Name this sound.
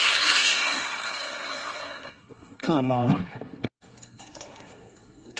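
circular saw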